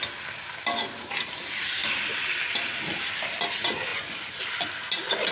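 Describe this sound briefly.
Raw beef pieces sizzling in hot oil with fried onions in a pressure cooker, stirred with a metal spatula that scrapes and clicks against the pot.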